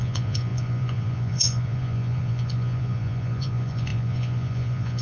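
Small clicks and ticks of metal parts being handled as a capstan motor on its mounting plate is fitted into a cassette deck chassis, with one sharper click about one and a half seconds in, over a steady low hum.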